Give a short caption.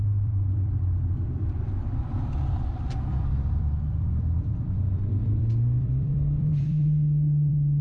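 Toyota Celica GT-Four ST165's turbocharged 3S-GTE inline-four heard from inside the cabin while driving.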